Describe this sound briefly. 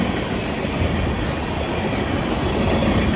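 Tank cars of a long Florida East Coast Railway freight train rolling past.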